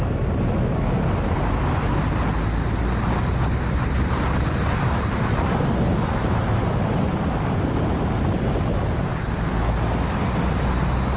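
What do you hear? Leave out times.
Motorcycle being ridden at steady speed, heard from an onboard camera: the engine runs steadily under the rush of wind on the microphone.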